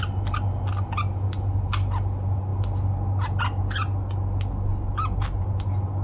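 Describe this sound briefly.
Two budgerigars making soft, scattered short chirps and clicks at irregular intervals, over a steady low hum.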